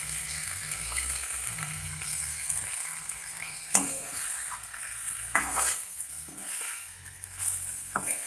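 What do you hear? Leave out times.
A metal spoon stirring and scraping aloo gobi in a steel karahi, clinking against the pan now and then, over a steady high sizzle.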